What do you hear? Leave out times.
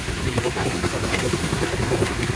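Steam traction engines running: a steady low rumble.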